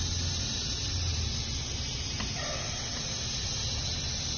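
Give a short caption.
Steady hiss of compressed air flowing through an air chuck into a truck's rear dual tyre as it is inflated.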